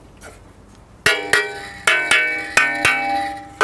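A flat piece of scrap car metal, held up free, is struck about seven times at an uneven pace, starting about a second in. Each strike rings on with a clear pitched tone: junk metal being tried out as a percussion instrument.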